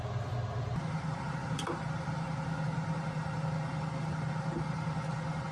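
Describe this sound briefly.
Steady machine-like hum, most likely a kitchen appliance, changing abruptly in character a few times.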